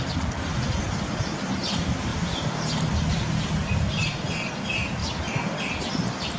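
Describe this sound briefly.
Small birds chirping, many short high calls one after another throughout, over a steady low rumble.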